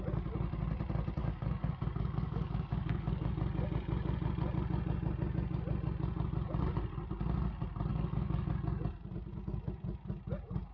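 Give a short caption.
Vincent 1000cc V-twin motorcycle engine running loud through an open straight-through exhaust as the bike rides along, with a fast, even pulsing beat. The sound drops briefly a few times.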